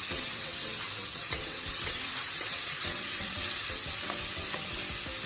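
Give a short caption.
Diced tomato and onion sautéing in hot oil in a frying pan, a steady sizzle, stirred with a wooden spatula that knocks lightly against the pan now and then.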